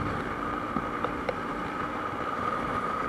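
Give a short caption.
A vehicle engine running, with a steady high drone alongside.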